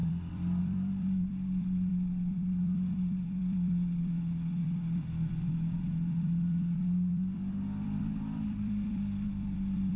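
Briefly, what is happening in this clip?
Kawasaki ER-6n's parallel-twin engine running under way, heard from on the bike.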